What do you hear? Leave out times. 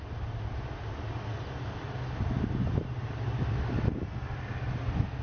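Diesel locomotive's engine running with a deep, steady drone.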